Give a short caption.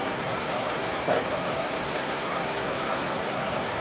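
A machine runs steadily with a constant hum, while a ring-type pipe cutter clamped on a 20-inch steel pipeline is cranked around the pipe, giving short scraping and clicking bursts at intervals.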